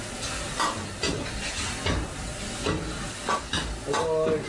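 Minced meat sizzling in a steel wok while a metal ladle stirs it, with repeated short scrapes and knocks of the ladle against the pan over a steady frying hiss.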